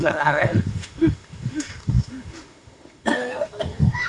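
Indistinct voices of people talking nearby, dropping away for a moment, with a voice coming in again near the end.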